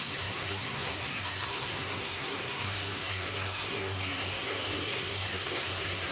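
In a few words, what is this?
bathtub faucet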